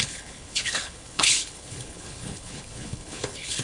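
Cardstock being handled and folded along its score line by hand, a few brief paper rustles and swipes, the clearest about one and a half seconds in.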